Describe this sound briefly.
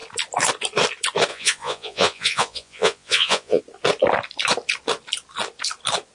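Close-miked wet chewing and crunching of ramyun noodles and kimchi: a rapid, irregular run of mouth clicks.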